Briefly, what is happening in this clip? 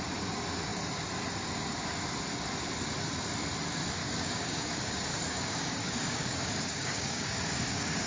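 Industrial bubble-type leafy vegetable washing machine running: an air blower drives bubbles through the water tank, giving a steady churning hiss of frothing water over the blower's hum.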